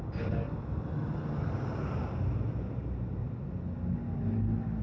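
Motorcycle engine running at low speed in traffic, with low wind rumble on the microphone. A brief sharper sound comes about half a second in.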